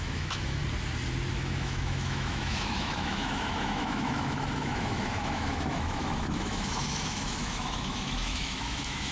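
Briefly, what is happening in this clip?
Street traffic rumble.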